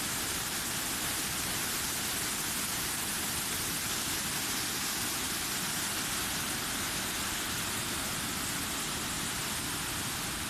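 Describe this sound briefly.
Water pouring over a concrete dam spillway and churning below it.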